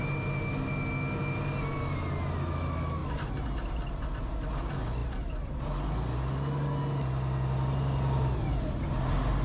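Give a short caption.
John Deere wheel loader's diesel engine running under load as it pushes snow with the bucket.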